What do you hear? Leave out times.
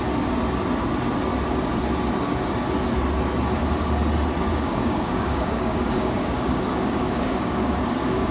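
Steady mechanical hum with several held tones and no rhythm.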